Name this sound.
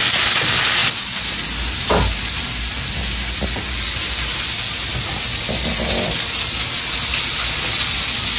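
frying food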